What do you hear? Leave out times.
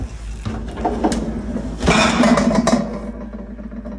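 Kitchen cookware drawers running on their slides, with metal pots, lids and pans knocking and clinking inside.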